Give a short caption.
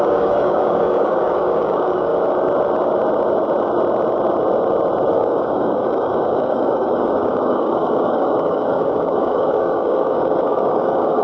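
Loud, steady, muffled noise with no clear beat or tone, its higher sounds cut away.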